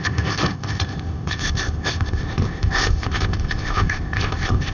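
Scattered small plastic clicks and rubbing as a hand pries and wiggles the locking clip of the Volvo P2 brake control module's wiring connector, trying to release it.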